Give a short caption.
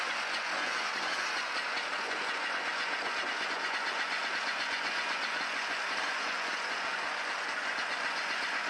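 Vintage Ski-Doo snowmobile's two-stroke engine idling steadily after being started.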